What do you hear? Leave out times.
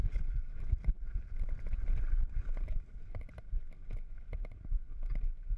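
Specialized Enduro Comp 29 mountain bike riding fast down a dirt trail: a constant low rumble of tyres and wind buffeting, with frequent knocks and rattles as the bike and camera mount jolt over roots and rough ground.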